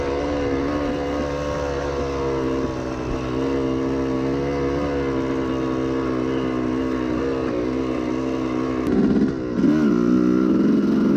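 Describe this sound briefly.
Yamaha YZ250 two-stroke single-cylinder dirt bike engine running through an FMF exhaust while riding, its pitch wavering with the throttle.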